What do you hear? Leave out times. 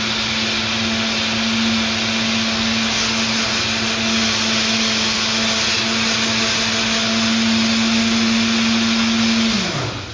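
Electric kitchen blender running.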